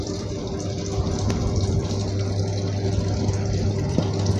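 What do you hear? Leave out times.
Samsung 7 kg top-load washing machine filling mid-wash: a stream of water splashes steadily into the drum onto sudsy clothes as they turn, over a steady low hum.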